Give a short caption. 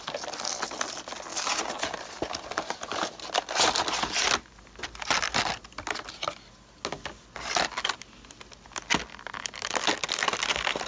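Cardboard box and clear plastic blister packaging of a Pokémon pin collection being unpacked by hand.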